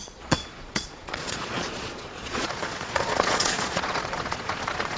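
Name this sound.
rain poncho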